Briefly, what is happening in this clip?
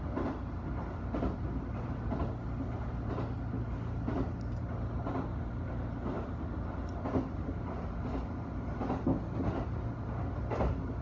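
Diesel railcar running along the line, heard from inside the carriage. A steady engine drone.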